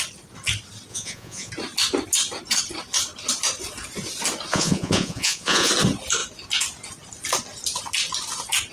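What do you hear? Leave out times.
Several people chewing and smacking their lips while eating sticky rice, fried boiled eggs and starfruit salad by hand. The result is a steady run of irregular, sharp mouth clicks and smacks.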